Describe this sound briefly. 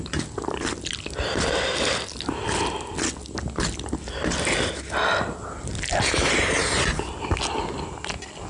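A man eating rice and curry by hand: wet chewing and lip smacks in quick, uneven clicks, with his fingers squishing and mixing rice on a steel plate.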